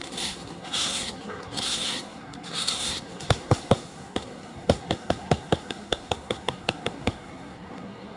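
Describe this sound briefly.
Dry ingredients (salt and dry yeast) being poured onto bread dough in a glass bowl: a few short hissing pours of fine grains.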